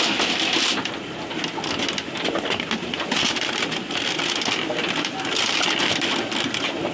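Bamboo slats of a woven bamboo panel rattling and clattering as the panel is pushed and moved, an irregular crackle of small clicks with a few sharper knocks.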